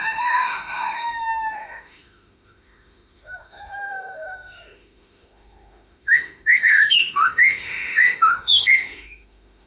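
Caged songbird singing very loud: a drawn-out call at the start, then a quick run of short, sharp chirping notes, the loudest part, from about two-thirds of the way in.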